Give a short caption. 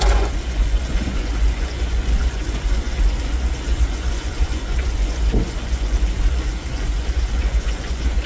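Red wine and cranberry sauce simmering and bubbling in a steel frying pan over hot embers, with a few soft knocks in the pan.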